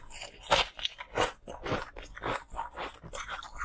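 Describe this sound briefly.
Close-miked crunching of frozen ice being bitten and chewed: a steady run of crisp cracking and crackling.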